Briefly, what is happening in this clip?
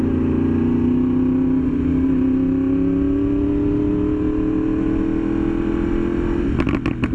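Yamaha R1M sport bike's inline-four with an SC Project exhaust, running under way, its pitch slowly rising and falling.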